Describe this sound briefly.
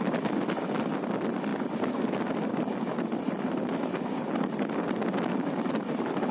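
Steady rushing wind on the microphone aboard a moving train, mixed with the train's running noise on the rails.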